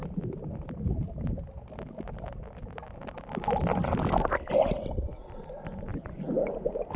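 Muffled underwater sound from a camera held below the surface: a low rumble with many small clicks and crackles, and bubbly gurgling bursts in the middle. Near the end the camera comes up to the waterline and the sound turns to a brighter hiss of water.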